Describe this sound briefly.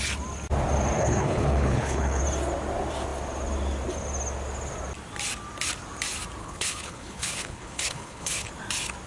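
Knife slicing vegetables held in the hand: a string of crisp ticks as the blade cuts through tomato and onion.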